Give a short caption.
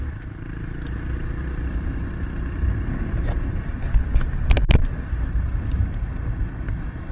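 Honda MSX's small single-cylinder engine running steadily while riding at road speed, its pitch shifting a little as speed changes.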